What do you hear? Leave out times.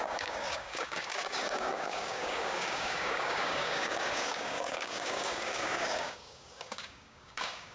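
Skateboard wheels rolling on concrete, broken by repeated sharp clacks of the board popping, grinding ledges and landing.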